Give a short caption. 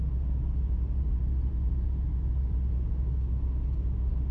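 Truck engine and road noise heard from inside the cab while driving at road speed: a loud, steady low rumble.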